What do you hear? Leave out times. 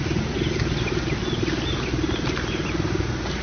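Outdoor ambience.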